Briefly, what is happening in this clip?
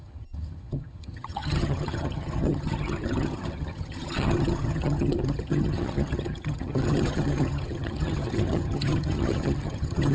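Water sloshing and splashing around a kayak as it is paddled, uneven in level.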